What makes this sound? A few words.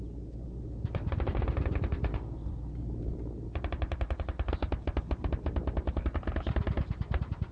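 gunfire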